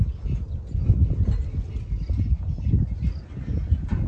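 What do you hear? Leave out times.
Wind buffeting the microphone in uneven gusts, with scattered small clicks and knocks over it.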